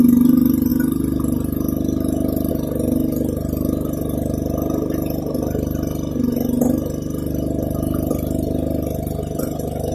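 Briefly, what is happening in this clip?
Maytag 72D two-stroke gasoline engine running steadily, driving an antique wringer washer whose rolls turn as clothes are fed through.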